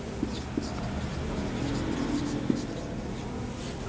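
Marker pen writing on a whiteboard: faint squeaks and light taps of the tip on the board as a few words are written.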